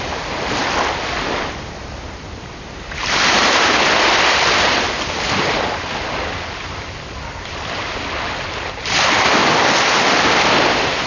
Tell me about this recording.
Sound of the waves, Zoom H2n MS+XY